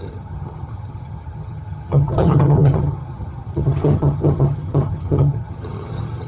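A dull knock about two and a half seconds in, then a quick run of light clicks and taps, the handling noise of small objects being picked up and set down.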